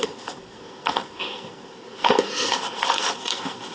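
Paper pages of a folded book being handled: a few light taps, then from about halfway a stretch of rustling and small clicks as the book is lifted and its pages shifted.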